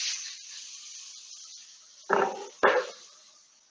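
Turkey mince and ground spices sizzling in a hot frying pan as they are stirred, the sizzle fading away over a few seconds.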